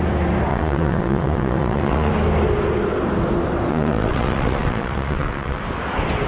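Heavy goods trucks passing close on a highway: engine drone and tyre noise in a steady, loud stream of traffic.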